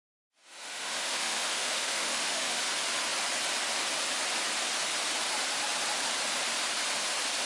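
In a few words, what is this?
waterfall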